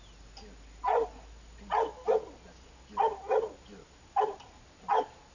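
A dog barking: seven short barks, spaced about a second apart, with two of them coming in quick pairs.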